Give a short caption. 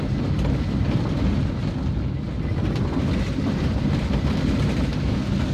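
Steady low rumble and rattle of a moving vehicle travelling over a rough, wet, unpaved road surface.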